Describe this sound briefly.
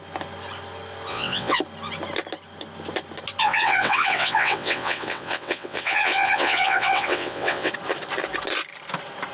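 Chef's knife slicing a red capsicum on a wooden cutting board: a run of sharp taps as the blade meets the board. Earlier, a fork mashes avocado in a ceramic bowl.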